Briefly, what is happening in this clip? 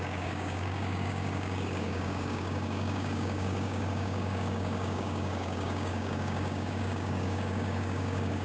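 Tractor diesel engine running steadily while pulling a tillage implement through the field, a low steady drone.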